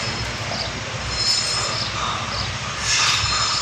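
Boom lift running as it raises its work basket: a steady low engine rumble with intermittent high-pitched squealing, a little louder about three seconds in.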